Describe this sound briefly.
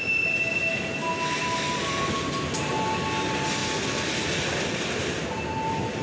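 Container freight train rolling past: a steady rumble of wheels on rail.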